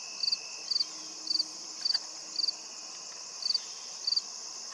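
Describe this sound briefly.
Insects in a field.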